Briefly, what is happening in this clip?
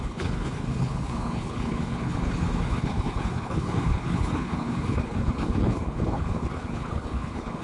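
Steady low drone of idling emergency-vehicle diesel engines, with a few faint knocks.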